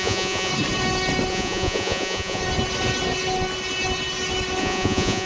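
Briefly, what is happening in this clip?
Two trains running at speed on parallel tracks, heard from aboard one of them: a steady rumble and clatter of wheels on rails, with a goods train of hopper wagons running close alongside.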